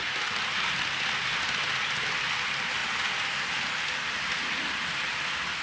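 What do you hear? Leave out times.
HO scale model trains rolling along the track: a steady rushing rattle of metal wheels on rail.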